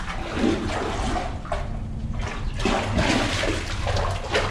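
A hooked sheepshead thrashing at the surface beside a kayak, splashing in irregular bursts that grow heavier in the second half.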